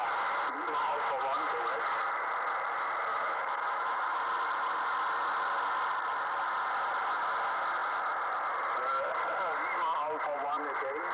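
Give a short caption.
Shortwave receiver on the 20-meter amateur band.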